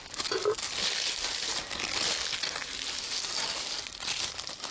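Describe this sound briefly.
Dry, charred corn husks being stripped and pulled off roasted ears of corn, crackling and rustling in irregular bursts.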